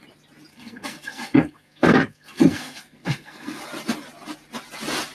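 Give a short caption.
Scattered knocks and clatter of objects being handled.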